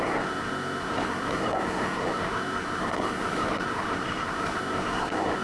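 Steady electrical hiss with a faint high whine from the recording, broken by scattered light clicks and knocks, the clearest a little past the middle, as the camera is moved about among wooden roof trusses.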